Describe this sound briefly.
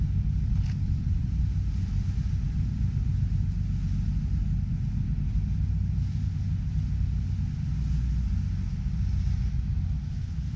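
Ferry boat's engine running at steady cruising speed: a constant low rumble that holds the same level throughout.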